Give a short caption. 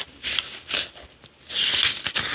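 Paper rustling and crinkling in irregular bursts as comic book pages are handled and turned.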